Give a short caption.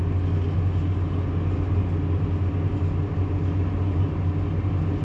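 Tractor engine and sugar-beet harvester machinery running steadily: a constant low drone, heard from inside the tractor cab.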